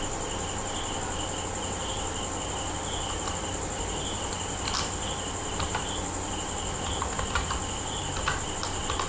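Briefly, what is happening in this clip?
Sparse computer keyboard keystrokes.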